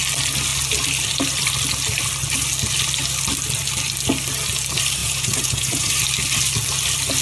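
Freshly added sliced onions sizzling in hot ghee in a nonstick kadhai, a steady hiss, with light scrapes and taps of a wooden spatula as they are stirred.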